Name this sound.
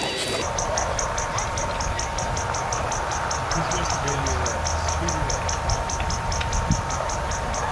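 insect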